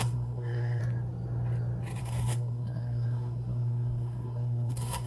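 A kitchen knife shaving the peel off an apple: a few short scraping strokes over a steady low hum.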